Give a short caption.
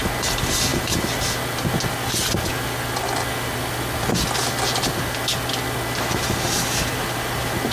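Thick coloured drawing paper being folded and creased by hand into an origami pig.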